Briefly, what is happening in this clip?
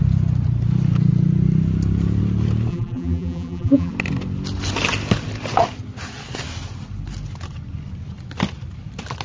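Hands rummaging through dry leaf litter, twigs and soil.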